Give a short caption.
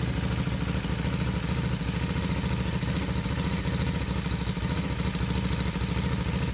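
Ducati Hypermotard 821 SP's 821 cc Testastretta L-twin engine idling steadily.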